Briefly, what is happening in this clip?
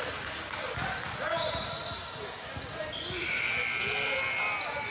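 Basketball bouncing on a hardwood gym floor during a game, with players' and spectators' voices echoing in the large hall.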